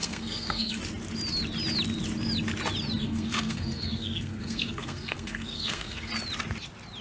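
Young chickens peeping: short, high calls that each drop sharply in pitch, about two a second, over a steady low hum that stops near the end.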